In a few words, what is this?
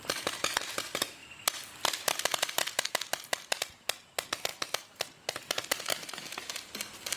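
paintball marker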